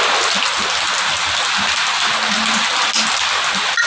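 Two sharp metallic clicks from a motorcycle's rear disc-brake caliper being handled, one just after the start and a louder one near the end, over a steady hiss.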